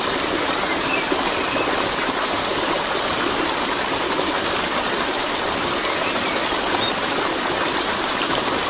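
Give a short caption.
Steady running water of a trickling stream.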